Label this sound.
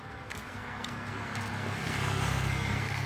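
motorcycle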